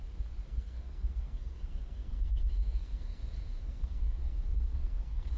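Wind rumbling on the camera's microphone by a lake shore, a steady low buffeting, with a faint high thin tone briefly about halfway through.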